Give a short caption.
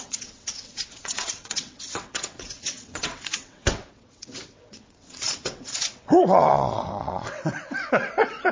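Magformers magnetic plastic tiles clicking and clacking against each other in quick, irregular succession as they are snapped together at speed.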